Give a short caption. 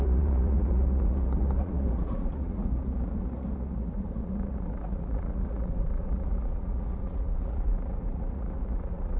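Car engine and road rumble heard from inside the cabin as the car drives on a city street.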